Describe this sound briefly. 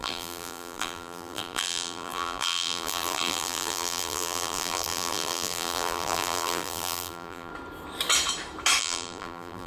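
Office chair caster wheels being pushed by hand into the leg sockets of a five-star chair base: a run of sharp hard clicks and knocks.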